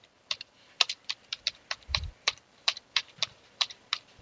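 Computer keyboard typing: a run of irregular key clicks, about four a second, with two brief low rumbles underneath.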